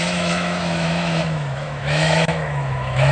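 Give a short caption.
Small home-built racing tractor's engine revving hard under load as it climbs a dirt slope.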